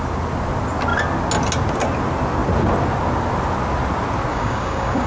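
Low steady outdoor rumble with a few light clicks about one to two seconds in, and a brief high chirp near the end.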